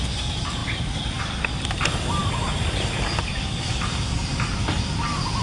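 Short animal calls repeat about every three seconds over a steady outdoor background, with a few light clicks and rustles in between.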